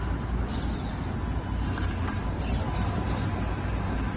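Axial SCX24 micro crawler with a PN Racing 90-turn 130 brushed motor creeping slowly up rocks, its motor and gears whirring faintly and its tires scraping on stone in a few short crackles. A steady low rumble runs underneath.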